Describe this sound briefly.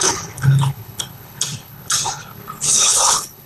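Close-up eating sounds: a man slurping rice vermicelli noodles in loud, hissy sucks and chewing with wet mouth clicks, chopsticks clicking against the bowl now and then.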